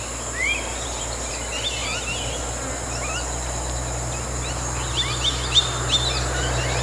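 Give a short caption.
Birds calling with many short, quick chirps over a steady high-pitched drone.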